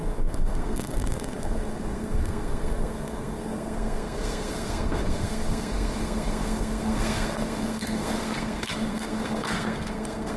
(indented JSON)
{
  "title": "San Abbondio, Kirche im Innenraum",
  "date": "2010-12-25 12:50:00",
  "description": "San Abbondio, Aussicht auf Lago Maggiore, Tessinerdorf, Kirche, schönster Kirchplatz über dem See",
  "latitude": "46.11",
  "longitude": "8.77",
  "altitude": "319",
  "timezone": "Europe/Zurich"
}